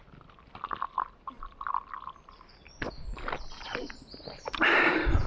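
A person drinking from a water bottle in a few short gulps, then louder rustling and handling noise from about three seconds in.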